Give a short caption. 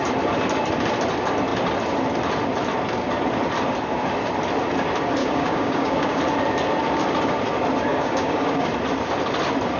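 JR East 201 series electric commuter train running at speed, heard from inside the driver's cab: a steady rumble of wheels on rail with scattered clicks over the rail joints.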